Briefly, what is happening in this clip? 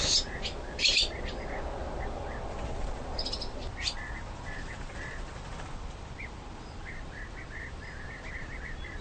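Barn swallows calling: scattered short, sharp chirps.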